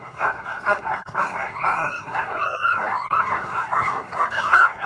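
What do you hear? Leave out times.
A chorus of many Alaskan husky sled dogs barking, yipping and whining without pause: the excited clamour of a team harnessed at a race start, eager to run.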